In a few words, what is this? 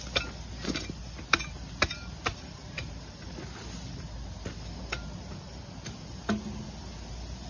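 hoe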